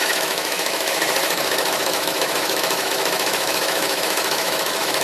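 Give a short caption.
Homemade scroll saw running steadily, its thin up-and-down blade cutting a bird shape out of a wooden board.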